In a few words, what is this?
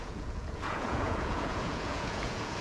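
waves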